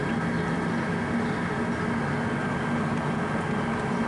Contención Island Day 83 outer northwest - Walking to the sounds of Contención Island Day 83 Sunday March 28th
The Drive Westfield Drive Parker Avenue Elgy Road Elmfield Road Oakfield Terrace
Across from a terrace of cottages
blue builders bags
of stones
Stepped back from the road
back from the wind
an olive tree sways
North East England, England, United Kingdom, 28 March 2021